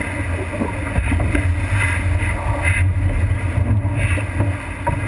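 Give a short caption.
Wind rumbling on the microphone over rushing water and spray along the hull of a sailboat heeled over and sailing fast in rough water, with frequent short, sharp hits.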